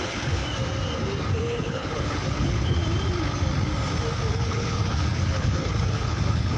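A moving road vehicle heard on board: steady engine and road noise with a heavy low rumble, unbroken throughout.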